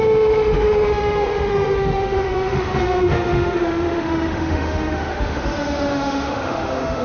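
Seibu 2000 series electric train running: a whine of several tones from its traction motors and gearing falls slowly in pitch as the train slows, over a steady rumble with a few sharp rail clicks.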